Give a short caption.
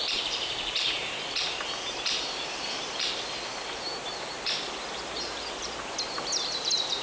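Black woodpecker chiselling a nest cavity into a pine trunk.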